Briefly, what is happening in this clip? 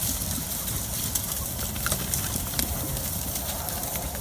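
A flock of sheep moving across a dry pasture, with scattered hoof steps and scuffs on the grass.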